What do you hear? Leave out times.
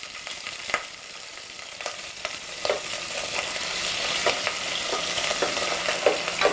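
Grated onion sizzling in hot oil in a pot, stirred with a wooden spoon, with scattered short knocks of the spoon against the pot.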